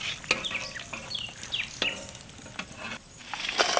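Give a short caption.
Batter-coated egg chops deep-frying in hot oil in a kadai.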